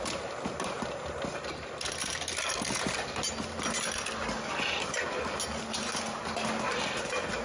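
Microcanner in-line canning machine running: aluminium cans knock and clink along the stainless conveyor through the filler and seamer, with many sharp clicks from the mechanism over a steady motor hum.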